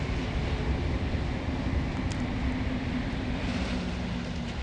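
Eurostar high-speed train passing at speed: a steady rush of running and air noise over a low rumble, with a faint steady hum, easing off slightly near the end.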